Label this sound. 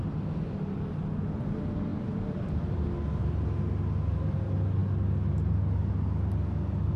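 vehicle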